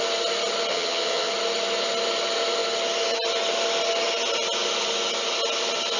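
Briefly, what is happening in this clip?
Wood lathe running with a steady motor whine while a hand-held turning chisel cuts the spinning olivewood blank, a constant scraping hiss of the tool shaving the wood.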